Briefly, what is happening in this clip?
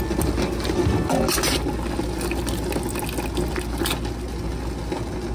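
Pot of squash relish in a vinegar-and-sugar brine bubbling at a boil, a steady low simmering sound.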